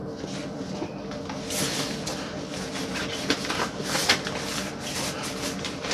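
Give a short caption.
Handling noise as a crossbow is worked into a padded soft case: the case's fabric rustling, with scattered knocks and clicks of the crossbow against it.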